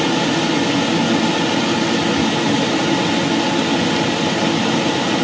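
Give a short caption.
A steady background hum with a hiss over it, unchanging throughout: the even drone of a running appliance such as an air conditioner or fan in the room.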